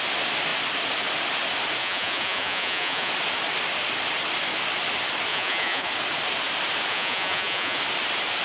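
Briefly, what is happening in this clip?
Chadwick Falls, a tall waterfall, pouring down a rock face into a pool: a steady, even rush of falling water.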